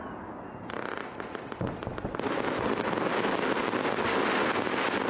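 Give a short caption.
Fireworks display: about half a dozen sudden bangs of bursting shells, each dying away.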